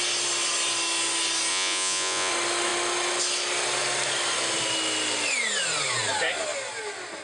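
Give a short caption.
Electric miter saw running at full speed as its blade is brought down through a small strip of wood for a 45-degree miter cut.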